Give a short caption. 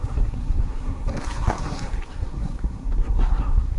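Wind rumbling on the microphone, with water lapping and splashing around a kayak as a hooked redfish thrashes at the surface close by.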